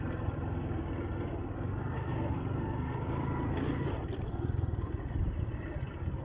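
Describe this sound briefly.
Honda motorcycle engine running steadily while the bike is ridden.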